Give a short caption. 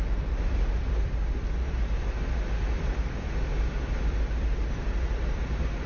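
A vehicle driving on a rough unsealed dirt road.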